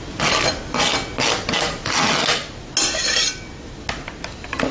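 Kitchen knife blade scraping chopped boiled egg white across a plastic cutting board onto a plate, in about five short rasping strokes, followed by a sharp click about three seconds in and a few faint taps.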